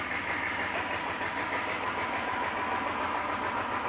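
Vintage CP Rail Alco diesel-electric locomotive's engine running steadily, a dense rumble with a thin steady whine over it.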